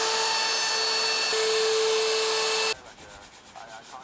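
Makita compact router running at speed with a steady whine, chamfering the edge of a plywood panel; it cuts off abruptly about three seconds in. After it comes the faint scraping of sandpaper rubbed by hand over the wood.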